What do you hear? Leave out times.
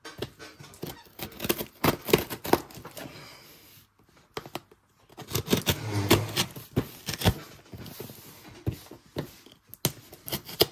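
A cardboard postal box being torn open by hand, with tape and cardboard tearing and scraping in several separate bursts.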